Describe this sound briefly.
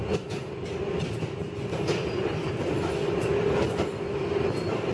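An R188 subway train running through a tunnel at speed: a steady hum over a continuous rumble of wheels on rails, with frequent clicks.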